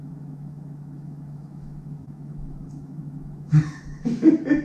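A steady low hum, then about three and a half seconds in, a short burst of people laughing.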